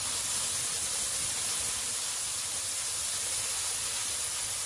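Water hissing and steaming as it hits hot oil and golden-fried onions in a karahi, added to soften the onions; the hiss eases slowly.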